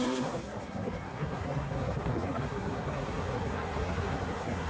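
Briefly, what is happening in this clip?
Mitsubishi Lancer Evolution IX's turbocharged four-cylinder running under way, a steady exhaust drone with a rattle that the owner puts down to the exhaust.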